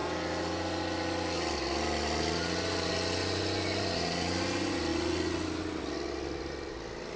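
Diesel engine of a 2004 Caterpillar Challenger rubber-tracked tractor pulling a sprayer as it drives off, running loud and steady. The engine note dips briefly twice, and it fades as the tractor moves away.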